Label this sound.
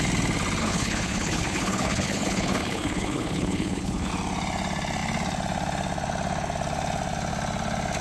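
tractor engine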